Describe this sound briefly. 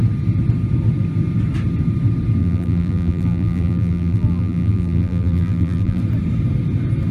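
Airliner cabin noise in flight: a steady low rumble of engines and airflow, with a thin steady whine above it.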